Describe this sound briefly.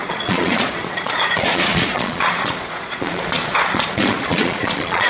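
Butane gas cartridge production line running: metal cans knock and clatter along a steel conveyor over the steady noise of the filling machinery, with repeated short bursts of hiss.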